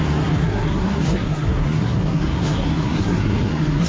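Mercury two-stroke outboard motor running steadily at cruising speed on a boat under way, with a constant rush of water and wind over it.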